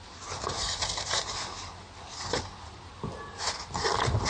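Sheets of paper being leafed through and handled: soft, scattered rustles and taps, with a busier patch of rustling near the end.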